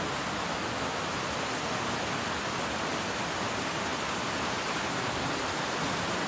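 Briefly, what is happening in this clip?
Water pouring over a low river dam, a steady, unbroken rush of falling water.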